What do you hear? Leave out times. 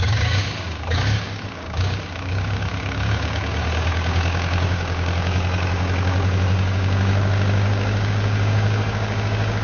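Westerbeke 40 four-cylinder marine diesel running on a test stand.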